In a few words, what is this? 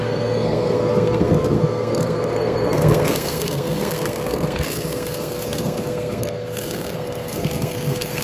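vacuum cleaner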